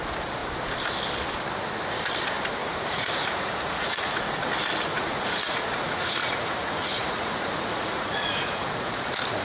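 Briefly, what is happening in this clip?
Fiberglass measuring tape being pulled off its open reel and laid out on the ground.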